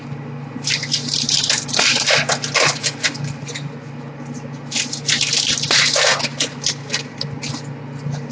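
Trading cards and pack wrappers being handled: two spells of quick light clicks and crackly rustling as cards are slid and flipped through, over a faint steady low hum.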